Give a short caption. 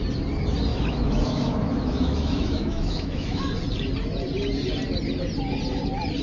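Caged doves and other small birds: many high chirps and twitters throughout, with occasional short, low coos from the doves, over a steady low hum.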